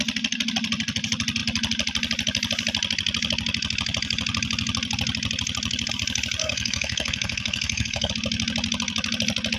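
Mahindra Arjun tractor's diesel engine running under load with a steady, rapid thudding beat, as the tractor strains to pull out of soft sand where it is stuck.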